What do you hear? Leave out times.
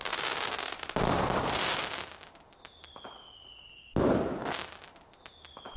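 Fireworks.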